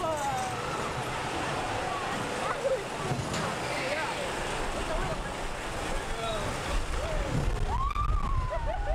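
Wild-mouse roller coaster car running along its steel track, with wind rushing over the microphone and riders' voices over the ride noise. The low rumble of the car gets louder in the last few seconds.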